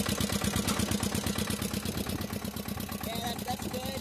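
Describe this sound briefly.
Pasquali 991 tractor's diesel engine running steadily, a rapid even firing beat with a low hum.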